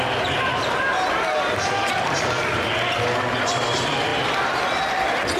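Basketball arena sound: a steady crowd murmur with a basketball being dribbled on the hardwood court.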